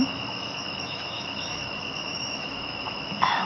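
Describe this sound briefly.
Crickets chirping in a steady, high, unbroken trill, with a few soft clicks over it.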